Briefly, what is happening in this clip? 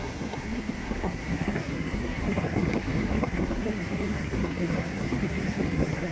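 Sea surf breaking and washing over a rocky breakwater, with strong wind buffeting the microphone.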